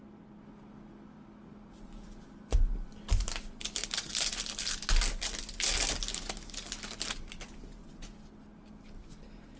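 Crinkling and tearing of trading-card pack wrapping and card sleeves being handled, starting about two and a half seconds in with a few sharp knocks against the table, busiest for about four seconds and then thinning out.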